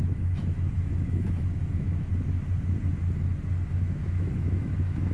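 Komatsu motor grader's diesel engine running steadily with a deep, even rumble as the grader works forward spreading soil.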